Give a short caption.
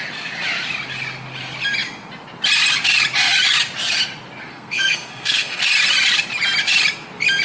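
Birds squawking and calling in rapid runs of short calls, in bursts with brief pauses between them.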